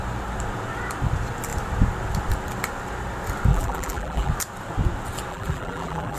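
Paper and thin plastic film handled by hand at a work table: scattered light clicks, crinkles and soft taps over a steady background hiss.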